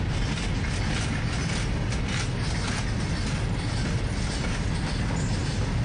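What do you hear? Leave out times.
Freight cars of a Union Pacific manifest train rolling steadily past: a continuous loud rumble of steel wheels on rail, with a running clatter of clicks as the wheels cross the rail joints.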